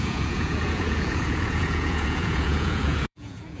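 Loud, steady outdoor background rumble that cuts off suddenly about three seconds in, followed by a voice starting just before the end.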